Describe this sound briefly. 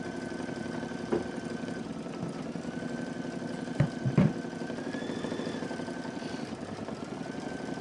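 Brother Luminaire embroidery machine stitching an applique piece in its hoop: a fast, steady needle rhythm with a tone that steps up and down in pitch.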